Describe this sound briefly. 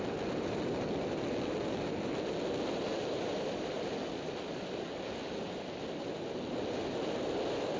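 Wind rushing over the microphone of a Yamaha FZ6-R motorcycle at road speed.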